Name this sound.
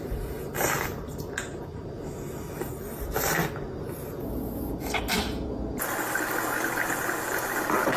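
pouring water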